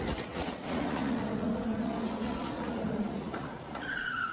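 Car engine revving, with a few sharp knocks in the first second or so.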